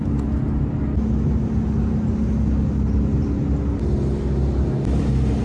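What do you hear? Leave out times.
A boat's engine running as it passes on the river: a steady low drone with a few humming tones that shift in pitch now and then.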